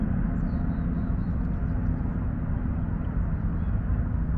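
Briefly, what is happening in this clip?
Steady low rumble of highway traffic.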